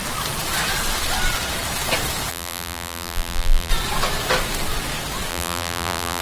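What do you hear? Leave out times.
Food sizzling on a Blackstone steel griddle.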